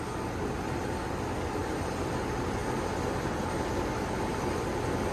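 Outdoor air-conditioning condensing unit running steadily, compressor and condenser fan going, with a faint steady whine, while the system is being charged with R-410A refrigerant.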